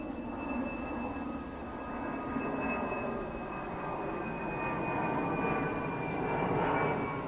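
A distant engine's steady drone with several tones whose pitch slowly falls throughout, growing a little louder near the end.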